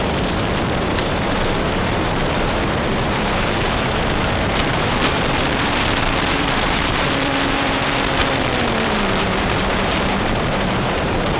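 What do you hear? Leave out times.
RC model airplane's motor and propeller heard through its onboard camera microphone, drowned in loud, rushing airflow hiss.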